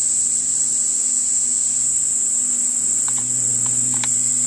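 Steady, high-pitched chorus of insects shrilling without a break, with a low steady hum beneath it that grows a little stronger past the middle, and a few light clicks near the end.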